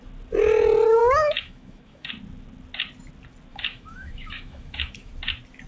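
Newborn kitten giving one loud, drawn-out mewing cry about half a second in, rising in pitch at the end, followed by a run of short, high squeaks roughly every half second.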